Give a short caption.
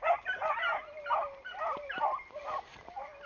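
Hunting dogs baying: a rapid, unbroken run of high yelping barks from more than one dog.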